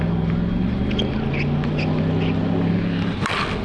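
Anarchy Fenrir slowpitch softball bat striking a pitched softball once, a single sharp crack about three and a half seconds in, over a steady low hum.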